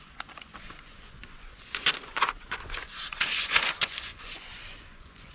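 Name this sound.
paper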